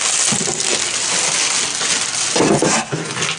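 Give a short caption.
Clear plastic parts bags crinkling and rustling as hands lift and sort them in a cardboard kit box.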